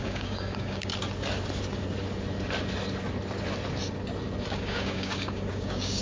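Steady low hum inside a train carriage, with scattered rustling and clicking from a bag and plastic wrapper being handled close by, the sharpest click about half a second in.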